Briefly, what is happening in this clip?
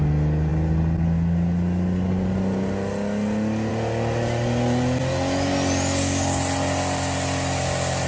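Pulling tractor's engine run hard while stationary, its pitch climbing slowly and steadily under load as it pours out black smoke.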